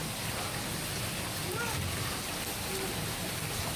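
Steady hiss of background noise with faint voices in the distance.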